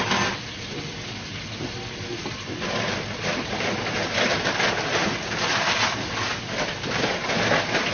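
Butter sizzling and crackling in a hot pot, the sizzle growing louder about two and a half seconds in.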